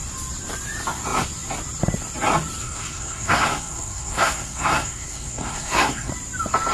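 Steady high-pitched insect chirring, faint, with short soft rustling or knocking noises coming irregularly every half second to a second.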